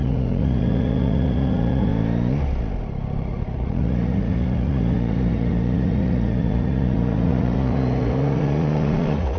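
Yamaha Tracer 9 GT's three-cylinder engine accelerating. Its pitch climbs steadily in each gear and dips briefly at three upshifts, about three, five and nine and a half seconds in.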